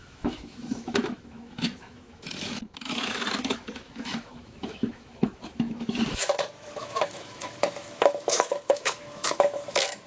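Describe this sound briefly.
Pneumatic nail gun firing nails into an MDF speaker cabinet.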